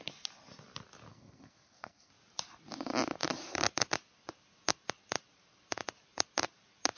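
A cat playing with a small toy rat on a fabric sofa: a scratchy scuffling rustle as it grabs the toy, then an irregular run of sharp clicks and scratches as its claws and teeth work at the toy and the fabric.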